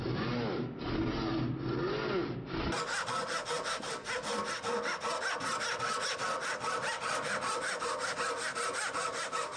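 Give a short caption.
Japanese dozuki pull saw cutting a strip of wood held in a vise, in rapid, even back-and-forth strokes.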